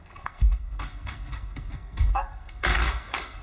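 Priority Mail envelope being handled and torn open: a couple of dull knocks, then a short ripping sound about three seconds in.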